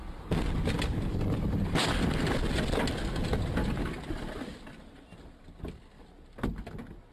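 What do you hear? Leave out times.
Car crash heard from a dashcam inside the car: steady road noise.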